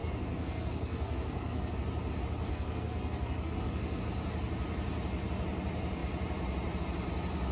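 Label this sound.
train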